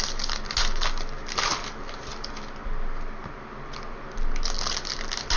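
Foil trading-card pack wrappers crinkling and tearing as packs are opened by hand, in several short bursts.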